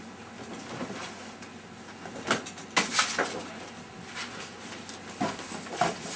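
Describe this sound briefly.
Handling noises: rustling of cloth and paper with scattered sharp knocks and clicks as a bag and papers are rummaged through.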